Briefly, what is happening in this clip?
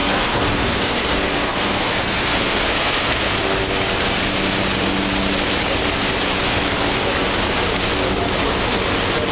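Steady loud rush of turbulent white water in the river below the falls, unbroken throughout, with a faint low hum beneath it.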